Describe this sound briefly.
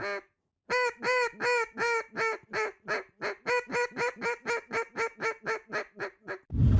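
Duck call blown by mouth: three single quacks.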